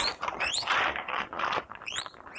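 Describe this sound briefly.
Shepherd's whistle commands to a working sheepdog.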